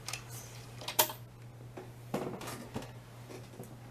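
A few small, sharp clicks and taps from handling nail-polish bottles and nail-art tools, with the loudest click about a second in.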